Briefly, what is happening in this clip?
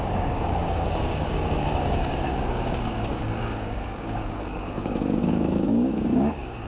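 KTM 250 EXC two-stroke enduro motorcycle engine revving up and down again and again as the bike is ridden over a dirt track, with clattering knocks from the bumps.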